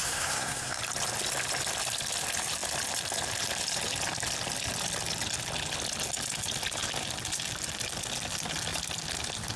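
Beaten egg deep-frying in hot oil in a small pot, a loud, steady sizzle with a dense crackle of spitting oil. This is a Thai-style puffy omelette cooking.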